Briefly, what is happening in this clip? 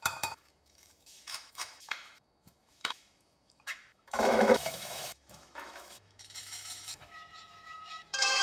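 A run of kitchen prep sounds: a knife chopping quickly on a wooden board, stirring in a bowl and utensils knocking.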